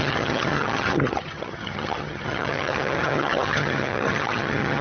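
Water splashing and sloshing as someone wades through a shallow, spring-fed stream pool, briefly quieter about one and a half seconds in.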